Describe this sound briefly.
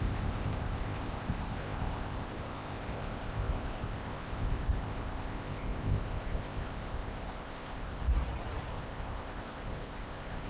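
Steady rainfall hissing.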